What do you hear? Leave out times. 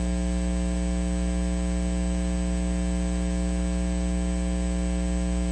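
Steady low electrical mains hum with a faint hiss, unchanging throughout.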